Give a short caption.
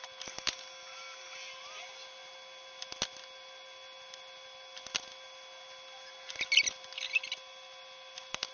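Copic alcohol markers drawn across paper card in short scratchy strokes, colouring a bear's fur, in several quick bursts. Scattered sharp clicks come between the bursts, from the markers being uncapped, capped and set down.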